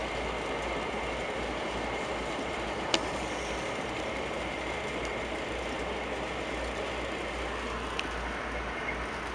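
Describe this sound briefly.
Passenger train running at speed, heard from inside the coach: a steady rumble of wheels on the rails with a couple of sharp clicks from the track.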